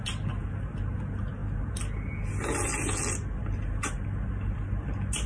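Metal cutlery clicking against ceramic plates, four sharp clicks spread over the few seconds, with a short louder scrape about two and a half seconds in, over a steady low hum.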